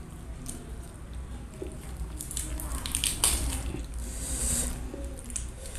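Fresh lettuce leaves being torn and handled with the fingers: crisp rustling and crackling, loudest from about two seconds in. A few small clicks of fingers picking at fried chicken come before it.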